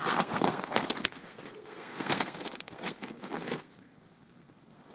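Crunching and crackling of snow and ice in irregular bursts for about four seconds, then much quieter.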